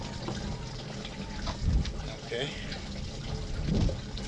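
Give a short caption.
Wind rumbling on the microphone and water lapping against a boat hull, with a few soft knocks as a cast net is handled.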